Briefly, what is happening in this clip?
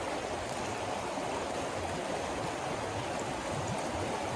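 Shallow, fast-flowing stream running over stones: a steady rush of water.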